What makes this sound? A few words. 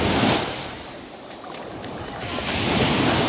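ocean waves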